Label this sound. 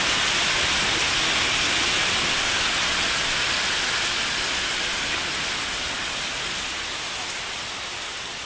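water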